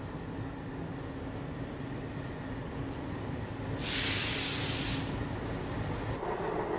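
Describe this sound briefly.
Express passenger train running, heard from inside a coach: steady wheel and rail noise as it leaves the station.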